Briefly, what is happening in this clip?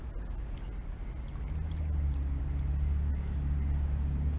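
A steady, high-pitched insect chorus at dusk by a creek, one unbroken shrill drone.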